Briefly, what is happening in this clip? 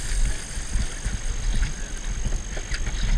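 Wind rumbling on the microphone and water sloshing against a small boat's bow.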